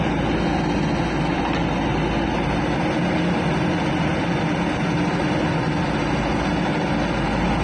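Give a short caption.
Diesel engines of a Sonalika tractor and a JCB 3DX backhoe loader running steadily.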